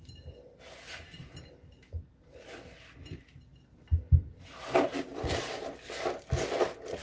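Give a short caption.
A hand scraping a crumbly almond and peanut filling out of a plastic bowl onto a plate.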